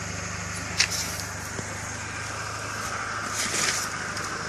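Steady hum of an idling car engine, with one sharp click about a second in and a short hiss near the end.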